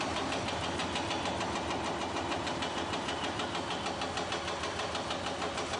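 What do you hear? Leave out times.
Liebherr R954B HRD high-reach demolition excavator's diesel engine running with a steady pulsing beat while its hydraulic crusher works concrete.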